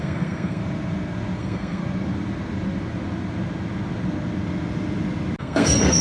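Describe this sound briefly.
Steady low hum of a CNC hydraulic press brake's running pump motor.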